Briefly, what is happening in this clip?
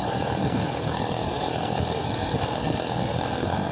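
A motor vehicle's engine runs steadily over continuous road noise.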